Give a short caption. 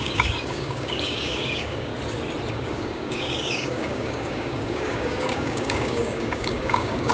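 Cockatiels in a wire cage giving short chirps now and then, with a few sharp clicks and rattles as a hand works among them.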